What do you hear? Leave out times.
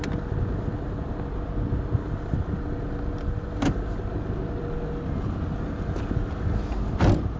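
Toyota Soarer GT Twin Turbo L's engine idling steadily.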